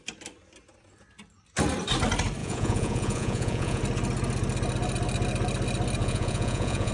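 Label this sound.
tractor engine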